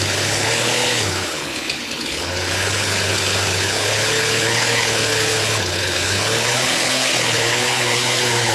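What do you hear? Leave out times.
Stihl two-stroke chainsaw boring into a log, the engine pitch wavering as the bar bogs and frees in the cut.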